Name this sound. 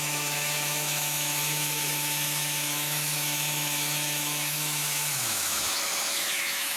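orbital sander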